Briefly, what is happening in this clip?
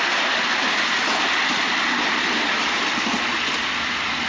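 Miniature live-steam locomotive running close past with a loud rushing hiss of steam and exhaust, fading as it moves off.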